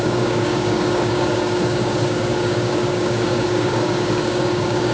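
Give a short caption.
Wood lathe running steadily at speed with a hum holding one strong tone, while a spinning resin pen blank is polished by hand with a cloth.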